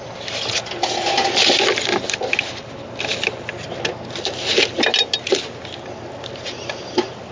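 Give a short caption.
Hand ratchet and socket clicking.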